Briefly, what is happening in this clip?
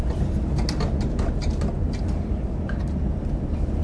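Scattered clicks and knocks of the Ford Focus Mk3's lower radiator support bracket being worked loose from the bottom of the radiator by hand, over a steady low rumble.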